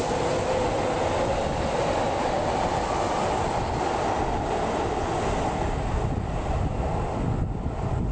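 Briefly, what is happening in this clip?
Seibu Railway commuter train pulling out of an underground station. Its motor whine climbs in several rising tones as it accelerates, over a steady rumble of the cars running past the platform.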